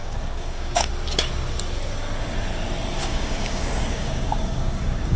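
2015 Nissan Altima's four-cylinder engine idling steadily and quietly, warming up just after a fresh oil change. Two light clicks a little after half a second in.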